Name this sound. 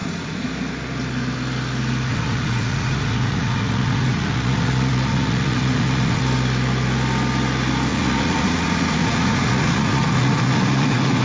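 tractor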